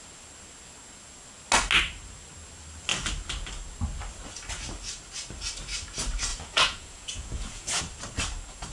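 Pool cue striking the cue ball with a sharp click, followed about a quarter second later by the clack of the cue ball hitting an object ball. For several seconds after that come lighter clicks and knocks over a low rumble as the balls roll and settle on the table.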